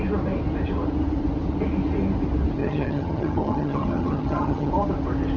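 Cabin noise inside a Class 150 Sprinter diesel multiple unit running at speed: the underfloor diesel engine's steady drone, which grows stronger about one and a half seconds in, over the rumble of wheels on rail. Passengers are talking indistinctly in the background.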